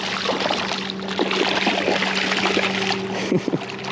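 Water splashing and sloshing in the shallows as a hooked fish is brought in, with scattered short splashes and a couple of louder ones about three and a half seconds in. A steady low hum runs underneath.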